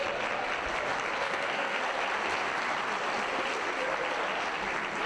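Theatre audience applauding, a steady, dense clapping.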